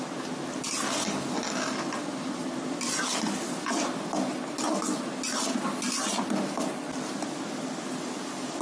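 Metal spatula stirring and scraping thick, nearly done suji halwa (semolina pudding) around an aluminium kadhai in irregular strokes, over a light sizzle of the oil in the pan. There is one sharp knock of the spatula near eight and a half seconds in.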